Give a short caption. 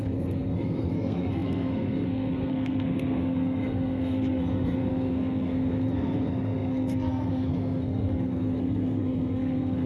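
Jet airliner cabin noise during the climb after takeoff: a steady engine drone with a constant hum, heard from inside the cabin over the wing.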